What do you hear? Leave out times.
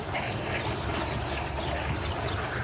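Small moped engine running with a rapid low putter.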